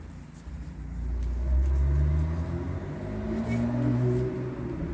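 A car driving past, its engine and road noise swelling about half a second in and staying loud, with the engine note shifting in pitch.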